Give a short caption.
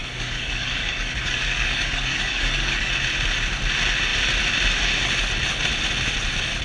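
Suzuki DR650's single-cylinder four-stroke engine under way.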